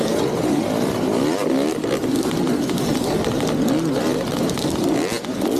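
Several dirt bike engines revving at once, their pitches rising and falling over one another as the bikes ride close together.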